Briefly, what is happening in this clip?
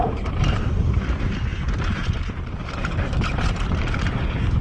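Mountain bike riding down a dirt flow trail: a continuous rumble of tyres on dirt with frequent rattles and clicks from the bike over bumps.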